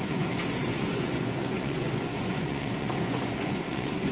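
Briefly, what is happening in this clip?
Steady hiss and bubbling of cooking on a gas stove: a pot of squash, shrimp and string-bean broth at a rolling boil.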